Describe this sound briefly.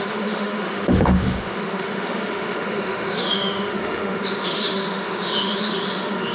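Honeybee colony buzzing steadily from an open, crowded hive.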